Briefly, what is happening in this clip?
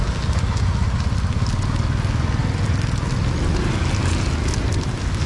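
Busy street-market background noise: a steady low rumble under a crackling hiss, with scattered sharp clicks and knocks.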